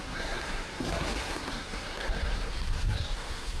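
Tent door zip pulled open and fabric rustling as someone climbs into a canvas-style hot tent, over a steady hiss of heavy rain and low wind rumble on the microphone.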